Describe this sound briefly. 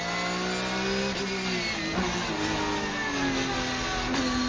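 Porsche 911 GT3 Cup (991.1) race car's flat-six engine heard from inside the cockpit at full racing pace, its pitch repeatedly rising under acceleration, dropping sharply at upshifts, and falling away when it slows for corners.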